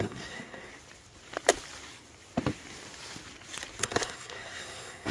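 Bell pepper plants being handled as peppers are picked by hand: a handful of sharp snaps and clicks, about a second or so apart, over faint rustling.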